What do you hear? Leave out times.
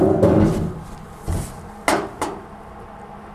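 A wooden board and tools knock and clatter against a truck cab's sheet metal as the board is pressed up under the patch panel.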